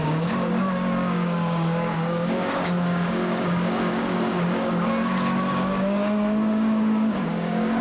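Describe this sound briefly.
Renault Clio Cup race car's four-cylinder engine heard from inside the stripped cabin, running hard with the revs rising and falling several times as the car accelerates and slows through the course.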